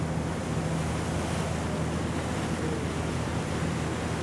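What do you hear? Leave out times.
A small passenger ferry's engine running with a steady low hum, under a constant wash of wind and water noise.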